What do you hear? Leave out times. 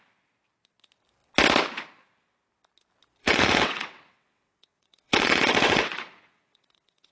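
Soviet PPSh-41 submachine gun firing 7.62x25mm Tokarev on full automatic, about 900 rounds a minute.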